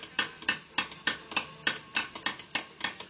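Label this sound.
hammer and chisel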